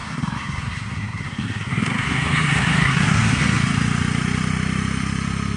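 Wind buffeting the microphone: a rough low rumble throughout, with a gust of hiss swelling from about one and a half seconds in.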